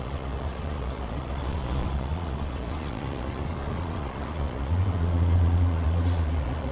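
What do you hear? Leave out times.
Semi-truck's diesel engine idling steadily.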